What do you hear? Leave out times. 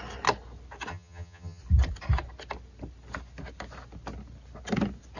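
Scattered light clicks and knocks of hands fitting the batteries and wiring into the plastic battery compartment of a Traxxas Unlimited Desert Racer RC truck.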